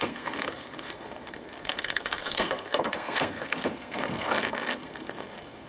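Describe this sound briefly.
Plastic door vapor barrier being peeled off the steel inner door panel: crinkling of the sheet and sticky tearing as it pulls free of its adhesive, on and off.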